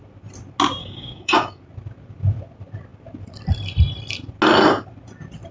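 Metal spoon clinking and scraping against a stainless steel bowl while flour and curd are mixed into batter, with a few sharp ringing clinks. A thin stream of water is poured into the bowl around four seconds in, followed by a short louder splash or scrape.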